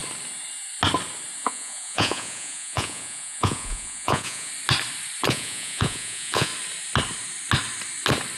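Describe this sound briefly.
Hatchet chopping into a green log held upright, hewing slabs off one face.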